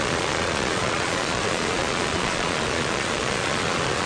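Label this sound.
waterfall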